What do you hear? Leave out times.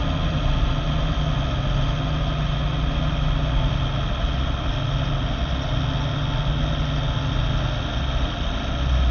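1976 International Harvester 986 tractor's six-cylinder diesel running steadily under load, pulling a round baler.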